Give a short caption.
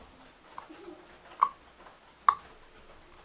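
Clear slime being pressed and poked by fingers in a bowl, giving short, sharp wet clicks and pops, about seven of them at uneven intervals.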